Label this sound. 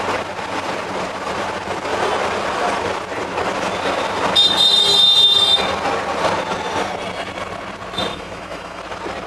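street traffic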